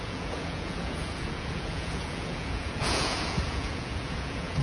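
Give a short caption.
Wind buffeting a phone's microphone.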